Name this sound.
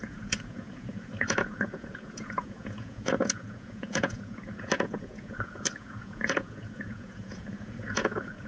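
fishing sinker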